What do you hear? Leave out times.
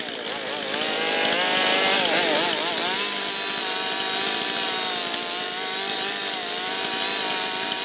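Stihl two-stroke chainsaw running and cutting into a wooden log, its engine pitch rising and falling over and over as the throttle is worked.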